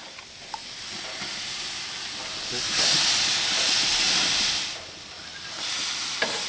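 Marinated vermilion snapper fillets sizzling on the hot grates of a gas grill. The sizzle swells louder for about two seconds from about two and a half seconds in, while a metal spatula presses on the fish, and a few faint clicks come through.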